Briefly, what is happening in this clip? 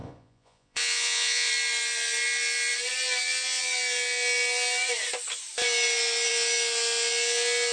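Bosch PST 65 corded jigsaw cutting through MDF board.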